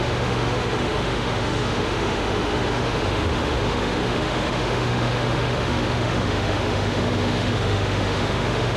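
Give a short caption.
Steady hiss with a low hum of room noise, no voices.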